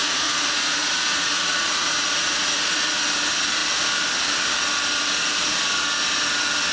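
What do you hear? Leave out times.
Chiptuned Audi 1.9 TDI four-cylinder turbodiesel running under load on a chassis dynamometer.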